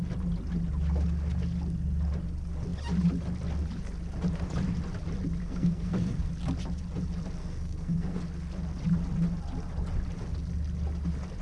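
Small boat's outboard motor running steadily at slow trolling speed, a continuous low rumble with faint knocks and water noise over it.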